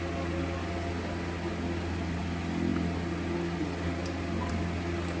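A steady low electrical hum, with a few faint light clicks about four to five seconds in as wires and a screwdriver are handled.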